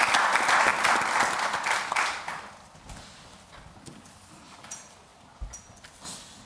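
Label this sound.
applause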